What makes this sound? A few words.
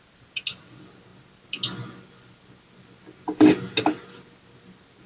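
clay slip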